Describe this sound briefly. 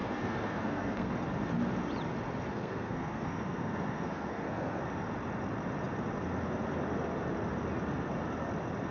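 Korean Air Airbus A380's jet engines at taxi power: a steady distant roar with a faint high whine riding above it.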